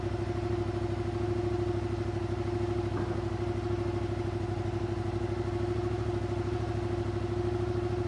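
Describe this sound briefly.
Yamaha MT-07 (2018-on) motorcycle's 689 cc parallel-twin engine idling steadily through its exhaust.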